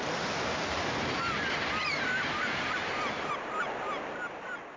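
Surf breaking and washing against a rocky shore, a dense steady rush, with many short bird calls over it. The sound fades out near the end.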